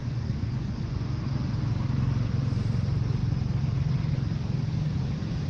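Steady low engine hum of road traffic, growing a little louder about two seconds in.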